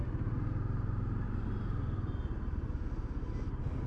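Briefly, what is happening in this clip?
Motorcycle engine running at low speed in slow street traffic.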